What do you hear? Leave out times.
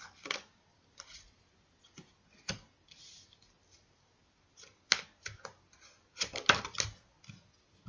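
A tarot deck handled and shuffled by hand, cards snapping and sliding, some laid down on a cloth-covered table.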